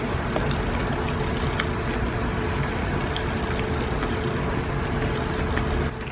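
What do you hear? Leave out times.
Steady drone of a car engine from outside.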